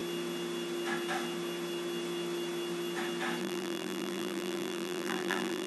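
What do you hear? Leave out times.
A steady electrical hum of several low, fixed tones, with a few faint soft clicks and rustles from handling a broken stud in a stud extractor.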